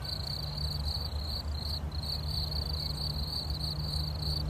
Soundscapes > Nature
Windy conditions with rooster sound